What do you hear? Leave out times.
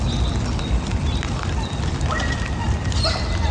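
Outdoor park ambience on a walk beside a lake.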